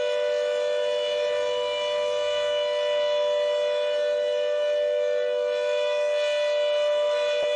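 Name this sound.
siren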